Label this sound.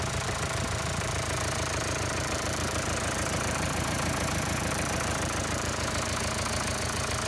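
diesel engine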